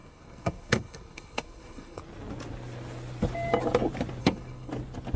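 Car cabin sound while driving slowly in city traffic: a steady low engine hum with scattered sharp clicks and knocks, and a brief higher-pitched tone about three and a half seconds in.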